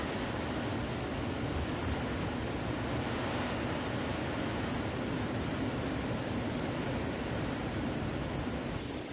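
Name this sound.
wind and rain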